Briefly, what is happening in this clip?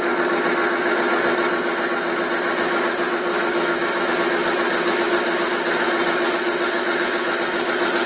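Steady idling diesel-engine sound of a stationary H0-scale Köf-type small shunting locomotive model, a constant hum with no change in pitch.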